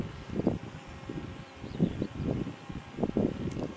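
Wind buffeting the microphone, a gusty low rumble that comes and goes in uneven surges.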